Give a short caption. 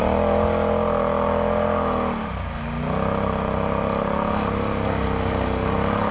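Can-Am Outlander X MR 850 ATV's V-twin engine running through a Yoshimura slip-on exhaust on a trail ride, its pitch rising and falling as the throttle is opened and eased off between steadier stretches.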